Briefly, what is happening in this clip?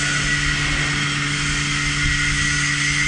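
Vacuum dual planetary mixer's machinery running steadily under vacuum: a low hum with a faint wavering high whine and hiss.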